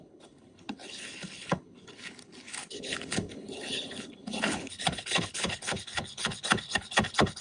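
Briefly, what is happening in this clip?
Steel scraper blade pushed along a painted wooden panel, lifting old paint off in peeling strips.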